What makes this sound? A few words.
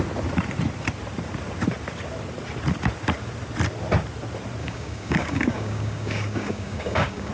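knocks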